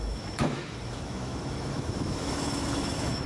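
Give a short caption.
Mercedes-Benz A-Class engine idling steadily, heard with the bonnet open.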